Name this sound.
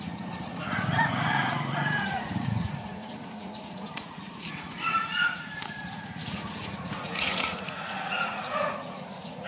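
rooster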